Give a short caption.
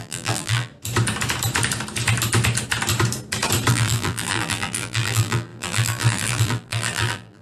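Fast two-handed typing on a Cosmic Byte CB-GK-14 Sirius mechanical keyboard with clicky Otemu Blue switches: dense runs of loud key clicks, broken by a few short pauses.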